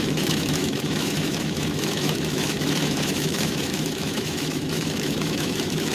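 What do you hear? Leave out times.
Steady noise inside a car driving through heavy rain: rain hitting the roof and windshield and tyres running on the wet road, with the engine running underneath.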